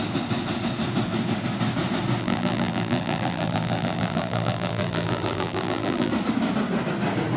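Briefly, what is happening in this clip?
Steam train sound.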